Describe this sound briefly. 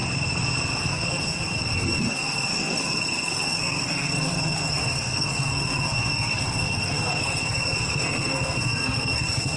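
Steady high pitched drone of insects, cicadas or crickets, holding several unchanging tones, with faint short chirps repeating.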